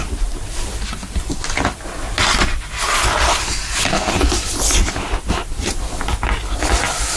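A page of a hardcover picture book being turned, the paper rustling about two and a half seconds in, followed by light taps and brushing of fingernails on the glossy page.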